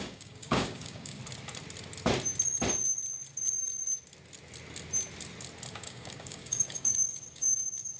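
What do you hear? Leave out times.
Heavy meat cleaver chopping a roast chicken on a wooden chopping block, making sharp single chops.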